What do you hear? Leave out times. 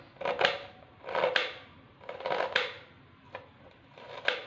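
Kitchen knife chopping an onion on a plastic cutting board.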